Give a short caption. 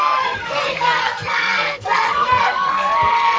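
A squad of nine-year-old girl cheerleaders yelling a cheer together, many high voices at once.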